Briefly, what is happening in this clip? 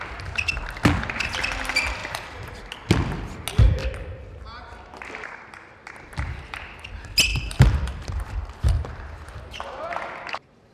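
Table tennis rallies: quick, sharp clicks of a celluloid ball striking rubber bats and the table, with crowd applause and voices in a large hall between points.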